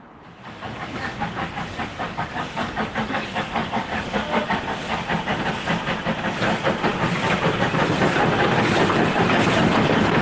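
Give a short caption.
A steam-hauled train drawing near and running close by, with a rhythmic clatter of wheels over rail joints.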